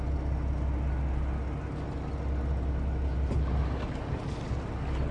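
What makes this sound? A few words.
boat engine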